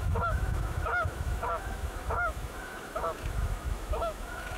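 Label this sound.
goose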